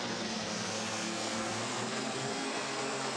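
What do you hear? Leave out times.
Turbocharged super stock pulling tractor engine running flat out under load down the track.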